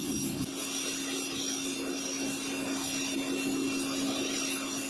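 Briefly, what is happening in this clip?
Homemade metal-melting furnace running with a steady rushing roar and a steady hum.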